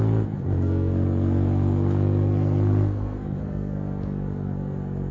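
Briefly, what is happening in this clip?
TVS Apache RTR 200 4V's single-cylinder engine on the move, its pitch climbing under throttle and stepping down suddenly several times as it shifts or rolls off.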